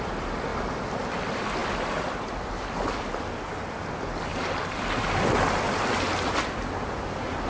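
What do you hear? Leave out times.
Ocean surf.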